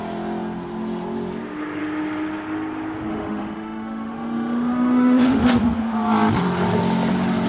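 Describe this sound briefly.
McLaren 650S GT3 race car's 3.8-litre twin-turbo V8 running hard under acceleration.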